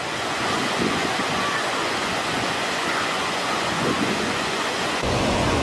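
Steady rush of a tall artificial waterfall on a river rapids ride. About five seconds in, a deeper rush of churning channel water comes in underneath.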